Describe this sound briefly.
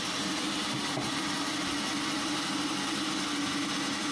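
Band sawmill running steadily: an even, unbroken mechanical hum with a strong hiss over it.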